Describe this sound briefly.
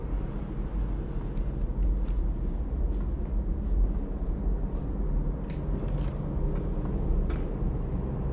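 Footsteps crunching and scuffing over broken brick and rubble on a concrete floor, with a steady low wind rumble.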